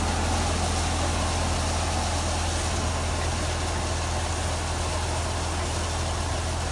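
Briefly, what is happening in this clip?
Tractor-driven Jangid threshing machine running steadily while dry crop is fed in, powered off the power take-off of a Mahindra 475 DI diesel tractor: a strong constant low hum with a dense, even whir over it.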